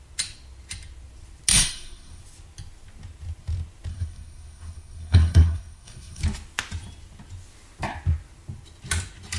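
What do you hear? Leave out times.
Metal clicks and knocks of a Socket A CPU cooler being fitted, its spring retention clip pressed and levered over the socket lugs with a screwdriver, with low bumps of handling between. The clicks come scattered.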